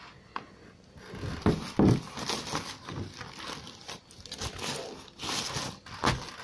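Thin paper and plastic packaging crumpled and unfolded by hand: faint crinkling and rustling that starts about one and a half seconds in, with a few sharper crackles.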